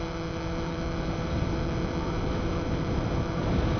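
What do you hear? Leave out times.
Force1 F200C Specter quadcopter's brushless motors and propellers humming steadily at a fixed pitch, with wind rumbling over the microphone in gusts.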